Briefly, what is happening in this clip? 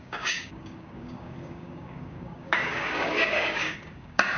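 Metal skimmer scraping and stirring rice against the sides of a large metal kazan of plov.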